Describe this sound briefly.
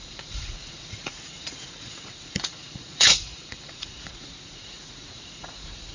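Cups being handled on a wooden camp table.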